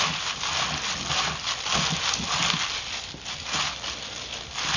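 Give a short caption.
Disposable plastic gloves crinkling as gloved hands toss and squeeze seasoned spinach in a glass bowl.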